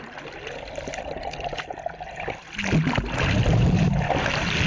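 Sea water sloshing and bubbling around a camera as it goes under the surface, with scattered sharp clicks. About three seconds in, a much louder steady low rumble takes over.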